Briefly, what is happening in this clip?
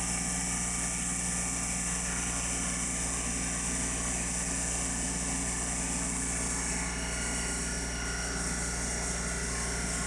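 Blueline Orion 100 rotary vane vacuum pump running steadily, a constant low motor hum under a mechanical drone, while it pumps down a flask of oil for a vapor pressure test.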